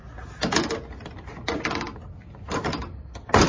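Plastic push clips on a 2018 Ram 1500's radiator top cover snapping loose as the cover is pried and lifted by hand: four sharp plastic clacks about a second apart, with plastic rubbing between them.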